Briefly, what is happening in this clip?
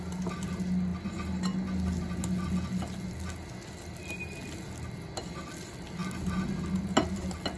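Wire whisk stirring flour into thick cake batter in a glass bowl.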